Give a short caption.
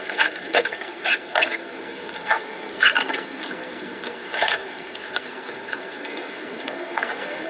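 Wooden molding flask being rapped and handled.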